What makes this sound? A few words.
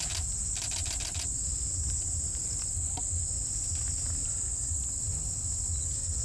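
insects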